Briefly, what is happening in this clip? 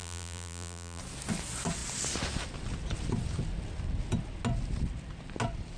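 Steel claw hammer driving nails into a wooden formwork board.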